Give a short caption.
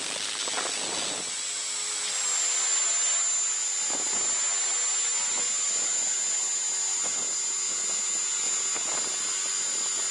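Align T-Rex 450 Sport electric RC helicopter, heard from a camera mounted on it: a high steady motor whine over rotor noise.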